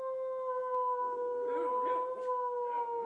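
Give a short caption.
A person howling four long, slowly falling 'ooo' notes with short gaps between them, to get a chiweenie (Chihuahua–dachshund mix) to howl. During the third and fourth notes the dog starts to join in with rough, wavering howls.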